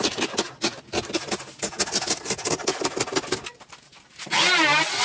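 A hand tool scrapes and files the edge of high-pressure laminate (HPL) on a plywood table top in quick rasping strokes, about five a second. Near the end a pitched sound comes in, wavering up and down.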